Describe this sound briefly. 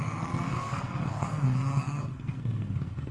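Engine of a small 4x4 off-road vehicle running under load.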